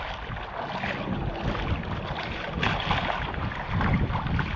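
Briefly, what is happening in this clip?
Water swishing and slapping along a Fenn Bluefin-S surfski's hull as it is paddled through light chop, with paddle-blade splashes and low wind buffeting on the microphone.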